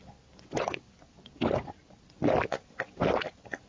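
A person gulping down a milky drink from a glass bowl close to the microphone: a run of separate swallowing gulps, about one every half second to a second.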